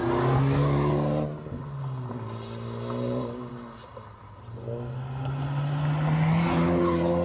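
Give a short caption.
Honda Civic Type R FL5's turbocharged 2.0-litre four-cylinder through an MRT Street Race straight-through axle-back exhaust, accelerating hard away from the roadside.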